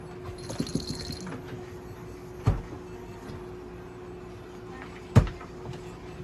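Two sharp knocks, the second louder, over a steady low hum, with a short rattle about half a second in.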